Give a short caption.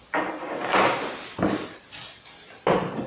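Irregular metallic clanks, rattles and scrapes of a saw chain and guide bar being worked off a chainsaw and set down on a wooden workbench.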